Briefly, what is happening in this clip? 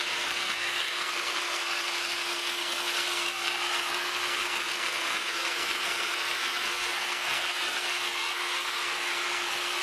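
The RC Boeing 767-300F's 70 mm 12-blade electric ducted fans running steadily: one steady whining tone over a loud rush of air.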